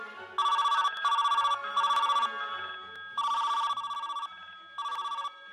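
A telephone bell ringing in rapid fluttering bursts: three quick rings, then a longer ring, then one more.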